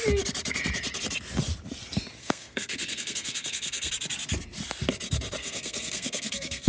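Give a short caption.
Marker scribbling rapidly back and forth on cardboard, colouring in checkerboard squares, with a few dull knocks against the box.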